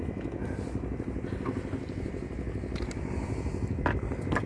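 Boat engine running steadily as a low rumble, with a few light clicks in the second half.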